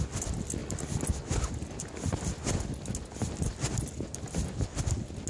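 Handling noise: a dense stream of irregular knocks, clicks and rubbing as the recording device is moved about.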